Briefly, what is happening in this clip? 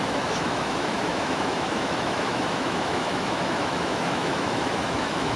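Waterfall and fast river water rushing in a steady, even roar.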